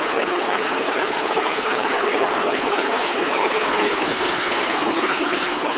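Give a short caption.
Race trucks' engines running at racing speed in a continuous loud drone, the pitch wavering slightly as the pack goes around.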